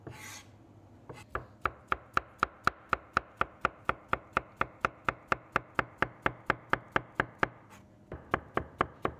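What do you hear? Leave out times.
Chef's knife chopping cucumber into thin strips on a plastic cutting board. A few slow, spaced cuts come first.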